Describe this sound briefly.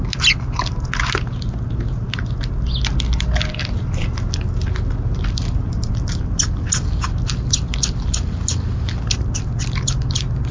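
Eurasian tree sparrows pecking and cracking seed in a wooden feeder tray close to the microphone: a quick, irregular patter of sharp clicks and crunches, with a few louder knocks.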